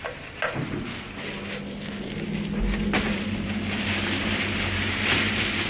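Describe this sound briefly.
Passenger elevator in motion.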